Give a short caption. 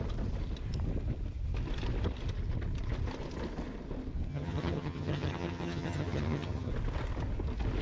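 Wind buffeting the microphone of a mountain bike ridden fast down a dry dirt trail, with the tyres rushing over the dirt and the bike knocking and rattling over bumps.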